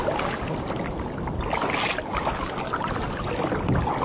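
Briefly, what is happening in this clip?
Kayak paddle strokes: the blades dip and splash in calm sea water, giving several uneven swishes over a faint water hiss.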